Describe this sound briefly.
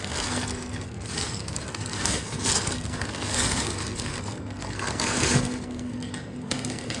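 Thin plastic shopping bags rustling and crinkling as they are handled and opened, with a few small knocks.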